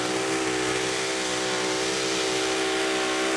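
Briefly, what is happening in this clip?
Pulling tractor's engine at full throttle under load.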